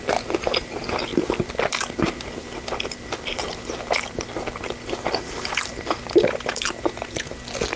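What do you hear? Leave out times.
Close-miked biting and chewing of a fried-chicken tortilla wrap: a steady run of crunchy bites and moist chewing.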